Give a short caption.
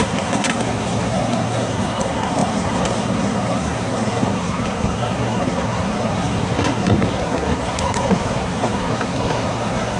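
Outboard motor running steadily at trolling speed, with wind and water noise. Scattered sharp clicks and knocks sound on the boat.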